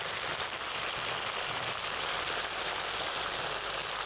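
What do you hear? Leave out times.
Steady sizzling hiss of meat cooking in a pot over a wood fire, with a few sharp clicks as metal tongs turn the pieces against the pot.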